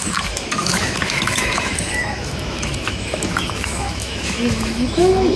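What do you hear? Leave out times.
Hands tossing fish steaks in manioc flour in a glass bowl: soft, irregular clicks and handling noises.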